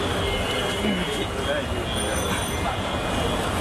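Steady, loud street noise, a rushing sound with faint voices in the background.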